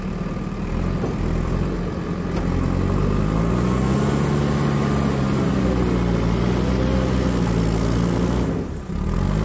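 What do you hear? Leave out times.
JCB 3DX backhoe loader's diesel engine working under load, revving up and easing back again and again as the front loader bucket pushes soil.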